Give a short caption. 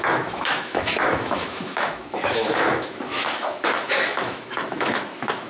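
Table tennis rallies: the celluloid-type ball clicking off bats and table in quick, uneven strokes.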